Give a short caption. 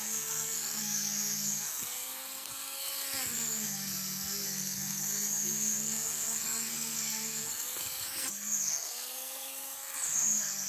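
Angle grinder fitted with a sanding disc, running as it sands a thin wooden slat. Its motor whine repeatedly dips in pitch and recovers as the disc is pressed into the wood and eased off.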